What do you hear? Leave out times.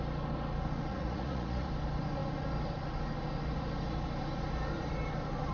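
Tour bus engine running steadily.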